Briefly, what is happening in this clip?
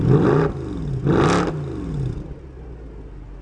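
Mercedes-Benz C63 AMG Edition 507's 6.2-litre naturally aspirated V8 being revved while standing still.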